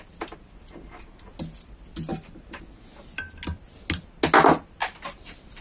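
Light scattered clicks and taps, then a short, loud clatter about four seconds in, as a hand takes hold of a copper transformer coil sitting on the laminated steel core.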